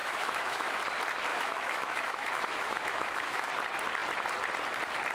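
Audience applause: many people clapping steadily, a dense even patter throughout.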